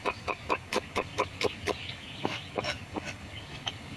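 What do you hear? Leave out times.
Cleaver chopping garlic and red chillies on a thick wooden chopping block.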